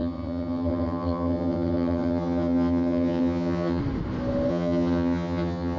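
Bajaj Pulsar NS200's single-cylinder engine pulling hard under acceleration, its pitch rising steadily, then dropping sharply about three and a half seconds in at an upshift before pulling again.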